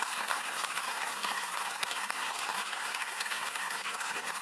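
An audience applauding: many hands clapping steadily together.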